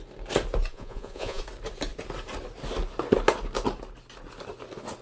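Cardboard retail box being handled and its flap opened: irregular crinkling and scraping of card with scattered small clicks, a few louder ones about half a second in and around three and a half seconds in.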